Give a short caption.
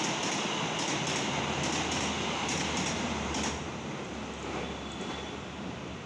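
Passenger train coaches passing close by: a steady rush of wheels on rails with regular clicking as the wheels cross rail joints.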